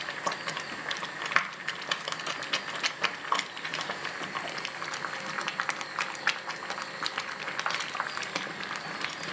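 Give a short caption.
Thin maize-meal porridge for sadza bubbling at a rolling boil in an open saucepan: a dense, irregular run of small pops and plops over a steady hiss.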